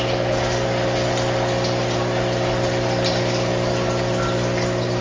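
Aeroponic tower garden's water pump running with a steady electrical hum, water trickling and pattering inside the tower, which the grower puts down to an empty tank. A few faint clicks of plastic parts being handled.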